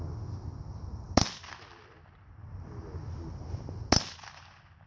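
Two shots from a .22, almost three seconds apart, each a sharp crack with a brief tail dying away after it.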